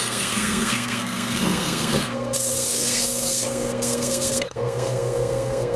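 A wood lathe motor hums steadily as the spinning bowling ball is worked: a rough cutting noise first, then a loud hiss of sandpaper on the spinning ball for about a second. The sound changes abruptly twice, about two and four and a half seconds in, at cuts between shots.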